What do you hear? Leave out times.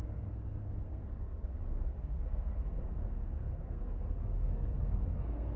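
Steady low engine and drivetrain rumble inside the cab of a Volvo FH460 truck moving slowly in queued traffic.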